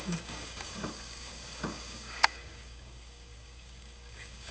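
Low steady room hum with a few faint rubbing and handling noises early on, and one sharp click about two and a half seconds in.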